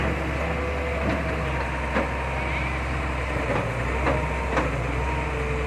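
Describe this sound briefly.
Diesel engine of a barge-mounted excavator running steadily under load while the bucket is swung back and lowered into the river, with faint steady whining tones and a few light knocks.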